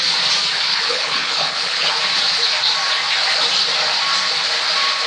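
A steady stream of water pouring into a nearly empty glass aquarium, splashing into the shallow water over the sand bottom as the tank fills.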